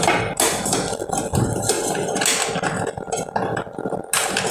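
Irregular clicks, knocks and light clatter of a Kenwood sandwich maker's removable non-stick plate and hinged lid being handled and fitted, plastic and metal tapping together.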